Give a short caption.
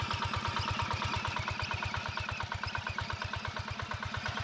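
Yanmar two-wheel hand tractor's single-cylinder diesel engine running steadily with a fast, even chugging, working under load as it pulls a plough through hard, wet paddy soil. It grows louder as the tractor comes closer.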